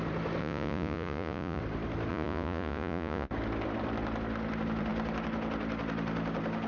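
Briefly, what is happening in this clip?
Loud, steady motor drone with a fast, even beating pulse, the kind of sound a helicopter makes.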